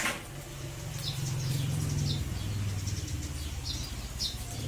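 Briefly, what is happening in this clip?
Open wood fire crackling.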